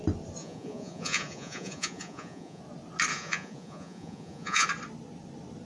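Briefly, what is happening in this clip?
Sharp metal clicks and clacks of a folding portable camping gas stove being unfolded, its hinged metal pot-support arms swung out and snapping into place.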